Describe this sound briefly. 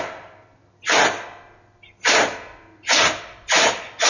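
Foley recreation of a passing train.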